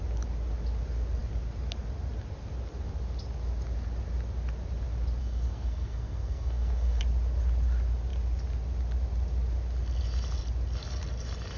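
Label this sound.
wind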